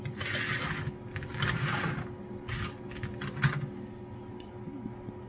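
Loose 3D-printed plastic statue parts being handled and set down on a tabletop: rustling with light clicks and clatters, in several short bursts.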